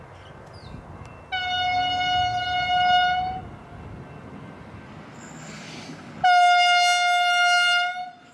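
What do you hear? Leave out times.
V/Line VLocity diesel railcars sounding their horns in a string of separate blasts, each a steady multi-note chord.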